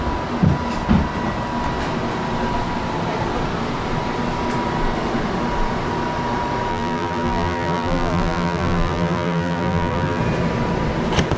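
Steady fan-like hum of a room appliance or ventilation running, with a faint steady high whine, and a few light clicks and knocks near the end.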